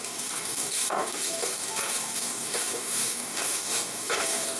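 A spatula stirring and scraping a noodle and vegetable filling in a nonstick frying pan, with a faint sizzle. There is one sharp knock about a second in, and a few lighter clicks near the end.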